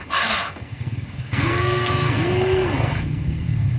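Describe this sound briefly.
Small electric motors of a Huina RC toy excavator whining in short runs as the boom and bucket move, each run rising in pitch as it starts and dropping as it stops.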